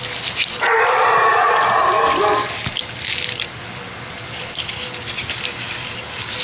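Cavalier King Charles Spaniel puppy giving a drawn-out play growl for about two seconds while it tugs at a toy. Light scrabbling and clicking come near the start and again near the end.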